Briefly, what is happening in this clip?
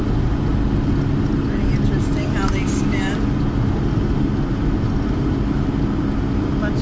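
Steady engine drone and road noise of a VW Winnebago Rialta motorhome cruising at highway speed, heard from inside the cab. Short high chirps or squeaks come through now and then.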